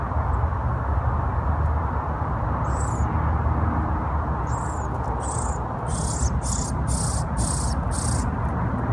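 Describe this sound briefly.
Fledgling songbird begging.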